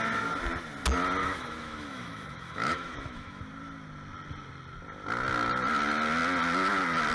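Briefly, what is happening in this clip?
Dirt bike engine revving under hard throttle and easing off, its pitch climbing and dropping again several times as it is ridden along a dirt track, with scattered sharp knocks.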